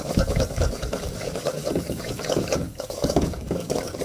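Halibut fillet searing in a hot, smoking pan: steady sizzling with many small crackling spits.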